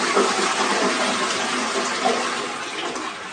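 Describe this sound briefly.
Toilet flushing: water rushing through the bowl, slowly dying away.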